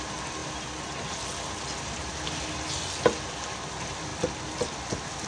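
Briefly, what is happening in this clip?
Onions, tomatoes and carrots sizzling in hot oil in a pot, with a spoon stirring them.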